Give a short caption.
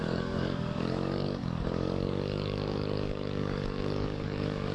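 A 150cc GY6 scooter's four-stroke engine running under way, heard close up from the rider's seat.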